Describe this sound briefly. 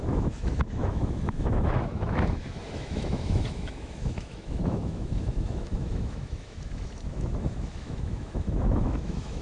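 Wind buffeting the microphone over waves washing and splashing against rocks.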